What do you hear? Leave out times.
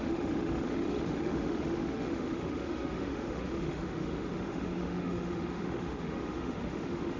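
Steady roar of a Boeing 737-700's CFM56-7B turbofan engines and rushing air, heard from inside the passenger cabin.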